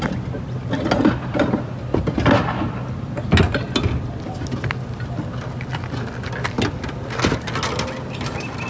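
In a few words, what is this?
roof tiles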